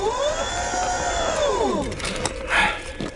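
Iron Man armour servos in a film sound mix: a mechanical whine that rises and then falls in pitch over about two seconds, followed by a short scraping burst near the end.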